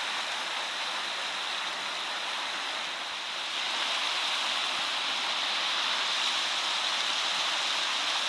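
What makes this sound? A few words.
river rapids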